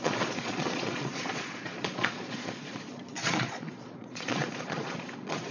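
Kitchen handling noises: soft, irregular rustling with a few light taps as hands work with food and a baking dish.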